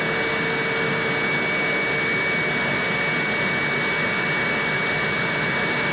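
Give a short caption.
Hoover upholstery shampooer running steadily, its motor drawing suction through the hand tool as the tool is worked across a fabric couch cushion.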